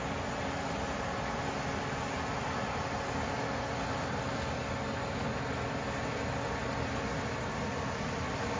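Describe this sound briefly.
Tractor engine running steadily, heard from inside the cab.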